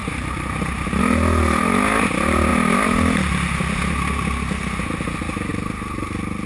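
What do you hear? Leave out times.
Dirt bike engine revving up and down as it is ridden hard over a rough dirt trail, heard from the rider's helmet camera.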